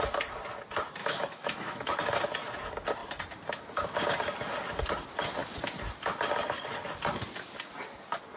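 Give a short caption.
Irregular metallic clicks, clinks and clanks from a Yamaha 9.9 hp four-stroke outboard's recoil pull starter being handled and pulled by hand, with no engine running.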